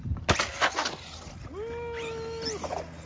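Traxxas Revo 2.0 RC monster truck landing a ramp jump: a cluster of sharp knocks about half a second in, one much harder than the rest. Then its motor whines under throttle, rising, holding one steady pitch for about a second and dropping away.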